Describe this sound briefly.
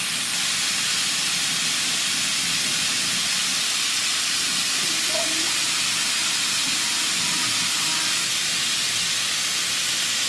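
A few light clicks and knocks.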